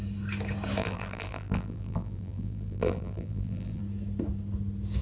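Light clicks and knocks of a mug being handled and set under a capsule coffee machine, with one sharp knock about three seconds in, over a steady low hum.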